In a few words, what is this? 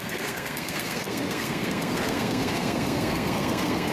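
footsteps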